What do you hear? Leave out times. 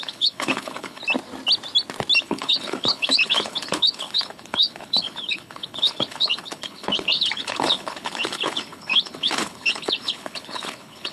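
A brood of day-old chicks peeping continuously, many short high chirps overlapping. Frequent sharp taps run through it, from beaks pecking at crumble feed in a dish.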